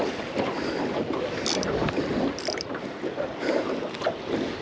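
Water sloshing and splashing around a small fishing boat, with wind buffeting the microphone, and a couple of short, sharper splashes about one and a half and two and a half seconds in.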